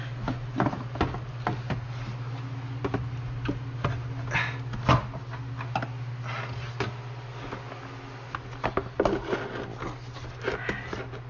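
Scattered plastic clicks, knocks and scrapes as the pleated paper air filter is worked out of the plastic airbox, over a steady low hum.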